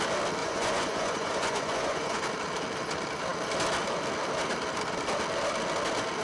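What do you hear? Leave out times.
Rail motorcar travelling along the track: its small engine running steadily, loud, together with the car's running noise on the rails.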